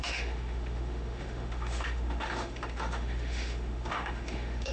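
Seasoning shaker (garlic powder) shaken and tapped over a raw turkey: light, irregular clicking taps, about a dozen across a few seconds, over a steady low hum.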